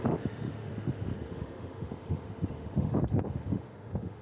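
Bicycle ride on city streets: a steady low road rumble with irregular rattling knocks, the loudest cluster about three seconds in, with some wind on the microphone.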